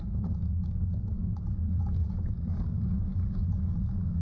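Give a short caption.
Steady low wind rumble on the microphone, with faint scattered ticks and rattles over it.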